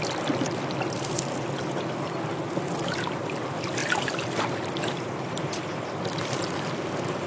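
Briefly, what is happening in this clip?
Seawater trickling and lapping among the rocks of a tide pool: a steady faint wash with scattered drips and small splashes.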